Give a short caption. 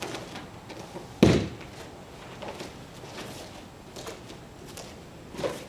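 A body hitting a foam exercise mat in an aikido fall.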